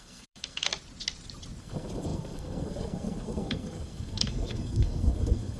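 A few soft scattered clicks, then from about two seconds in a low rumbling noise that builds and grows louder.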